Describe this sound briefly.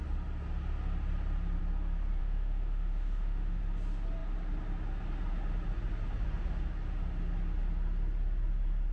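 Steady city street traffic noise, with the constant drone of a large vehicle engine running close by.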